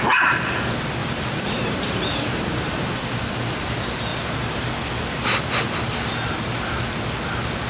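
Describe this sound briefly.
Small dog barking.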